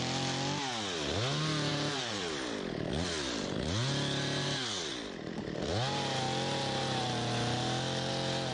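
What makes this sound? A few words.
chainsaw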